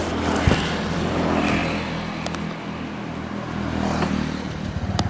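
A motor vehicle's engine running steadily on the move: a low hum with some road noise and a few light clicks.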